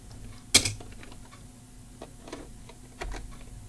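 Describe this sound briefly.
Slow, halting typing on a SafeType vertical split keyboard.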